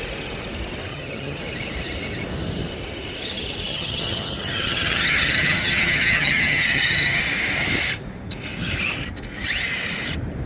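Radio-controlled model car running over rough ground, with mechanical rubbing and rattling. A higher motor whine swells in about halfway through and cuts in and out near the end.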